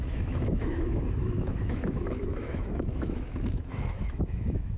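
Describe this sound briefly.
Mountain bike riding a dirt singletrack: steady wind rumble on the microphone with tyre noise, and scattered knocks and rattles from the bike over bumps.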